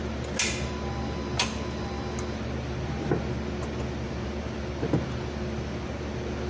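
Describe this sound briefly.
2014 Honda Accord starter clicking without cranking.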